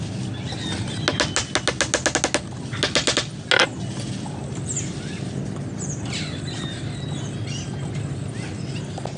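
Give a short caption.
Hammer tapping quickly on a mitred wooden frame, in runs of light, rapid strikes with short pauses between. A few runs come early.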